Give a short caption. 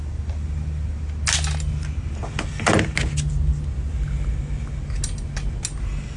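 Scattered sharp clicks and knocks of hand work with tools and plastic trim pieces.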